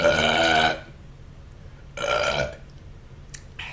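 A man burping twice: a long, loud burp just after the start and a shorter one about two seconds in, from a stomach unsettled by an extremely hot chip.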